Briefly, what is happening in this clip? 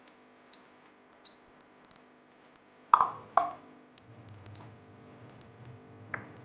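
Whole ingredients such as shallots dropped into the clear plastic cup of a small electric chopper.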